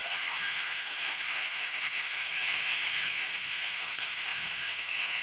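Chicken pieces frying in oil in a hot wok, a steady, even sizzle.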